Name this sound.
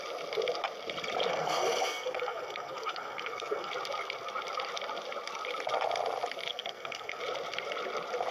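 water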